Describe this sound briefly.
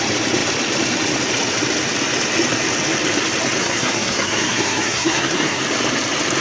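Steady rush of stream water spilling and cascading over rock ledges into a pool.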